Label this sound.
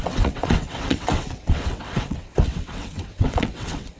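scraping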